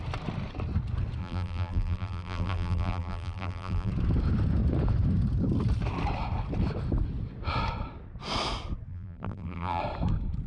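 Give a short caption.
Mountain bike rolling fast down a rocky dirt trail: a steady rumble of tyres over dirt and stones, with rattling from the bike and wind on the microphone.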